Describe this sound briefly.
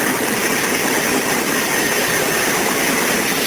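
Freight cars of a passing train rolling by at trackside.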